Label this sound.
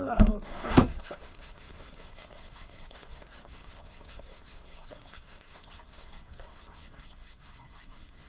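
alarm clock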